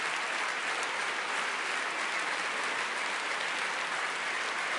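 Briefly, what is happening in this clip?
Steady, unbroken applause from a large audience filling a concert hall, with no rhythmic clapping.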